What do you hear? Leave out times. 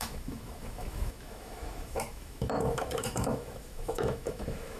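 An adjustable wrench's jaws clicking and scraping on a faucet's metal locking collar nut as the nut is fitted over the new cartridge and tightened.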